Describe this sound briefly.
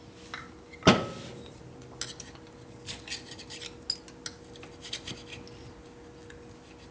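A gasket scraper and hand tools scraping and rubbing old gasket residue off a Harley-Davidson shovelhead's aluminium cylinder head, in short intermittent strokes with small metal clicks.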